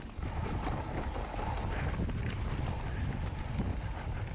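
Wind buffeting the microphone while a mountain bike descends fast on a rough, rutted dirt trail, the bike rattling over the bumps, with a steady buzz running underneath.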